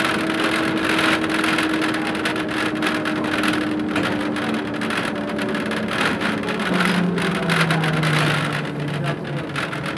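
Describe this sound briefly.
Ikarus 280 bus's diesel engine running under way, heard from inside the bus, with road noise. Its pitch rises and falls as the bus speeds up.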